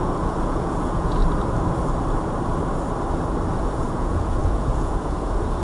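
Steady low hum of a car driving at about 25 mph, heard from inside the cabin: tyre and engine noise with no gear changes or other distinct events.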